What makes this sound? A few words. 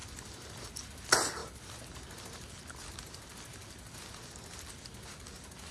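car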